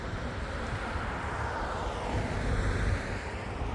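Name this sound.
vehicle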